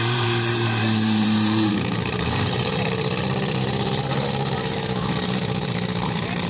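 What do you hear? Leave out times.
Demolition-derby compact cars' engines revving hard and dropping back, over and over, as the cars push against one another, with a steady hiss behind them.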